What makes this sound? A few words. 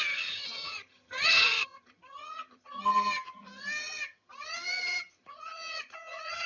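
baby cry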